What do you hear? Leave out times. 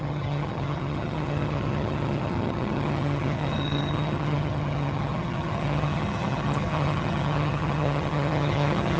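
Steady low drone of the narrow-gauge NDM6 diesel locomotive's engine as it slowly approaches, growing gradually louder, mixed with the diesel engine of a truck running just ahead of it.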